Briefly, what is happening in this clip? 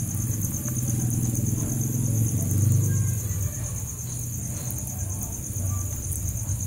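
Crickets chirping in a steady, fast-pulsing trill.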